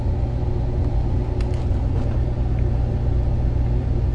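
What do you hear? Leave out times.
A steady low mechanical hum and rumble that slowly grows louder.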